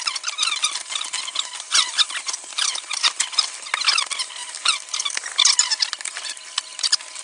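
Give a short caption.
Handling noise right at the microphone: playing cards and fingers rubbing, sliding and tapping against it, a busy run of squeaky scrapes and sharp clicks.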